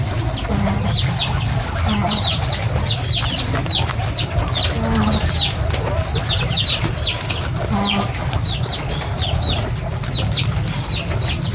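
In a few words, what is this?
animal peeps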